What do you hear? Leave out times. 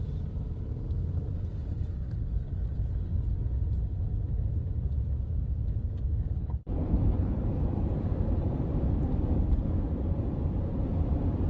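Car interior noise.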